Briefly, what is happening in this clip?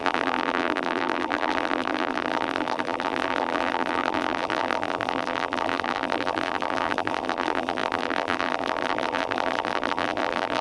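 Boat engine running steadily at a constant speed: a loud, even mechanical drone.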